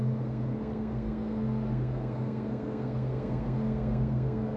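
Steady low hum and rumble inside a moving cable-car gondola cabin, holding one constant pitch.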